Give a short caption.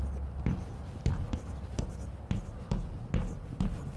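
Chalk on a blackboard, making short, quick hatch strokes: about fifteen sharp taps and scrapes spread irregularly, fairly faint.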